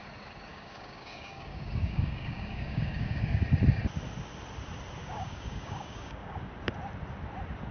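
Wind buffeting the microphone in irregular low gusts, strongest about one and a half to three and a half seconds in, then easing to a steadier outdoor hiss, with one sharp click near the end.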